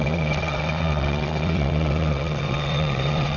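Petrol engine of a motorised ice auger running steadily at a constant speed.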